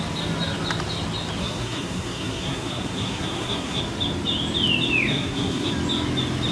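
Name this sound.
rooster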